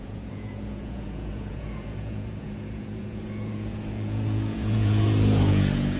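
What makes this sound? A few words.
vehicle engine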